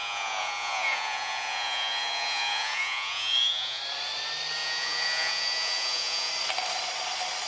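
Harbor Freight Mighty Mite 4-inch mini table saw cutting 3/8-inch mahogany. Its whining motor sags in pitch under load, dips deeply about two and a half seconds in as the weak motor bogs, then climbs back and holds steady as the blade comes free. A sharp click near the end.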